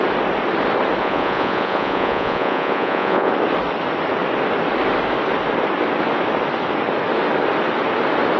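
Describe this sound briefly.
Steady rush of airflow buffeting the onboard camera of a Cularis model glider soaring in thermals.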